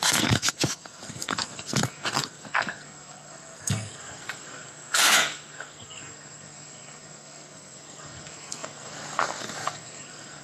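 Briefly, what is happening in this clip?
Handling and rustling of a soft foam cervical collar being put on.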